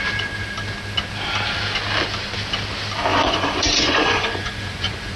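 A clock ticking faintly over a low steady hum, with a couple of light knocks about three seconds in.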